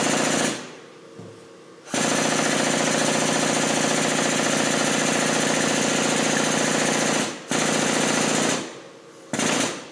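Air-over-hydraulic pump of a shop press running in bursts, driving the ram down onto a connecting-rod wrist-pin bushing tool: a fast, even chattering with a hiss on top. It runs briefly at first, then for about five seconds, stops for a moment, runs again for about a second, and gives one short burst near the end.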